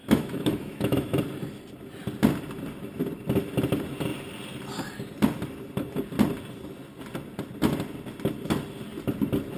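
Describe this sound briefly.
Fireworks going off without a break: dozens of irregular bangs, cracks and crackles from bursting rockets, some close and sharp, others farther off and duller.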